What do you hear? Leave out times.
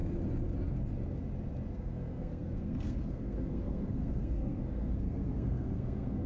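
A car driving along a road: steady engine hum over tyre and road rumble.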